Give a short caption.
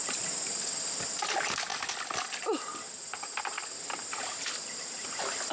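Steady high drone of insects, with muddy shallow water splashing and sloshing as fish are grabbed by hand.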